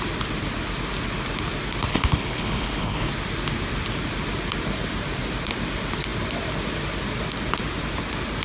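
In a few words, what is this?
campfire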